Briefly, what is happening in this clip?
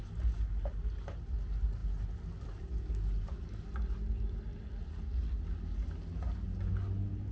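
Food frying in a pan, with scattered clicks of a spatula stirring against it over a steady low rumble.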